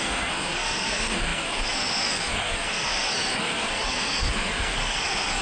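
Forest insects, such as cicadas or crickets, calling in a high-pitched pulsing chorus about twice a second, over the steady hiss of a flowing stream.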